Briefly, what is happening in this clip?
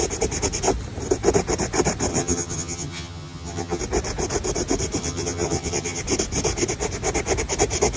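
Prismacolor coloured pencil scratching on cartridge paper in quick, short back-and-forth strokes as colour is layered on, faint throughout.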